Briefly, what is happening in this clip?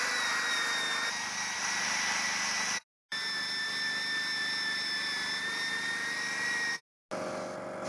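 Small high-speed power tools running against wood in several short clips.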